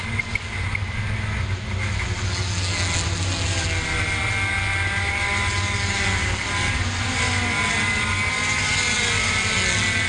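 Compact touring race car engine heard from inside the cockpit at racing speed. The engine note rises and falls as the car lifts and accelerates around the oval, over steady wind and road noise.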